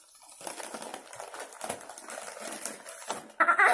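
Paper packets being unwrapped by hand, a steady crinkling and rustling of paper. Near the end, a short loud squeal from a girl.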